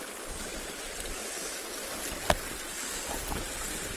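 Fast, shallow river water rushing over a rocky riffle: a steady hiss of flowing water. A brief rising whistle cuts through about halfway through.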